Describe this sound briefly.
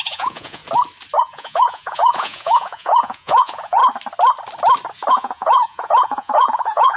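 White-breasted waterhens calling.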